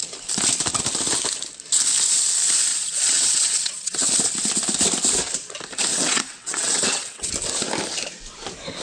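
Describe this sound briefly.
A thin plastic shopping bag rustling and crinkling as it is handled, along with plastic storage drawers being slid and handled, with scattered light knocks.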